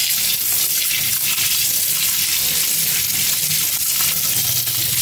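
Tap water running steadily and splashing onto mangoes and into a water-filled steel pot in a sink as the fruit is washed by hand.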